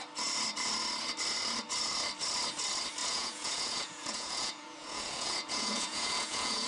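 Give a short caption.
A turning tool cutting into a wood blank spinning on a lathe: a continuous rough scraping and shaving sound, uneven in loudness, with a faint steady hum beneath.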